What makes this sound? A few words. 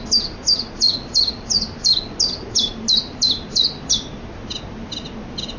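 songbird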